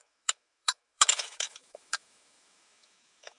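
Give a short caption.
Aluminium soda cans clinking and tapping as they are set one on top of another into a tall stack: scattered light metallic clicks, busier in a few short runs.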